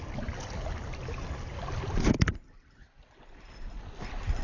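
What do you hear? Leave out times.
Wind buffeting the microphone of a camera worn on the body, over the wash of the sea against the rocks.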